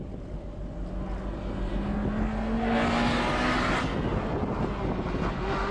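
Abarth 124 Spider's 1.4-litre turbocharged four-cylinder idling with a steady low rumble, heard from inside the open cockpit. About two and a half seconds in, a louder rushing noise swells and fades over about a second and a half.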